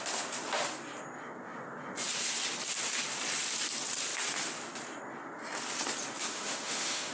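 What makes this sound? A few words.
paper rustling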